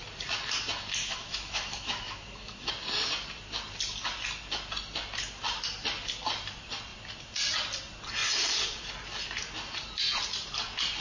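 Close-up chewing of a roasted bamboo shoot: a rapid, irregular run of wet mouth clicks, lip smacks and crunches, louder for about a second around eight seconds in.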